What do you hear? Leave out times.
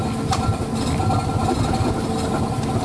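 Steady mechanical hum and rumble of a vehicle test rig under the car's wheels.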